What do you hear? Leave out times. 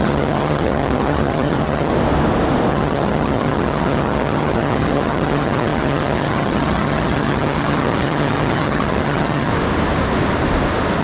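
Steady wash of sea surf on a sandy beach mixed with wind.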